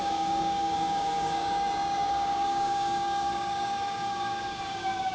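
Hanshin Mukogawa Line electric train running with a steady whine of several pitches together, which begins to drop in pitch near the end.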